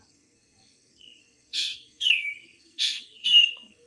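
A bird calling four times in two pairs, starting about halfway in; each pair is a short sharp call followed by a note that falls in pitch.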